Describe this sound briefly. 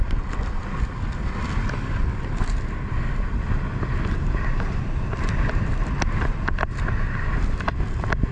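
Wind buffeting the microphone of a camera riding an inflatable tube towed at speed, with water spray and many short splashes and slaps against the tube.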